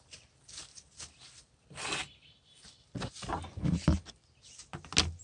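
Irregular short rustles and knocks of handling as a sub roll is picked up and held over the wood fire, several of them over a few seconds.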